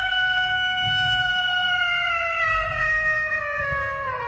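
A domestic cat giving one long, loud meow that slowly falls in pitch and drops lower near the end.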